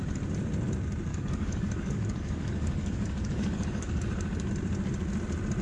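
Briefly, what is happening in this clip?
Small boat's outboard motor idling steadily, an even engine hum with no change in speed.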